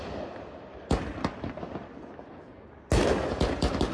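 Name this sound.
fireworks cake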